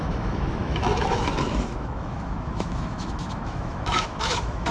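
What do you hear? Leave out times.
Bricklaying work: a steel trowel scraping mortar onto a perforated clay brick, among scattered knocks, scrapes and clicks of tools and bricks on metal scaffolding, over steady low background noise.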